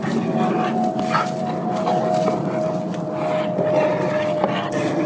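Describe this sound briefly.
A Rottweiler whining in one long thin tone that slowly drifts lower, panting as it grabs and tugs at a hanging rubber tyre swing. Scattered light knocks and scuffs come from the tyre and the dog's paws.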